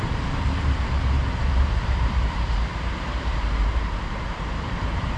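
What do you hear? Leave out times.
Wind buffeting the microphone outdoors: an uneven low rumble that swells and eases in gusts over a steady hiss.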